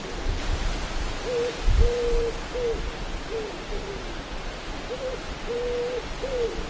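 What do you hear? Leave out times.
An owl hooting in runs of short notes over a steady wind hiss.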